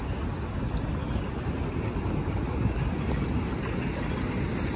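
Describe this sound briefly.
Road traffic on a busy highway: a steady low rumble of passing cars and trucks.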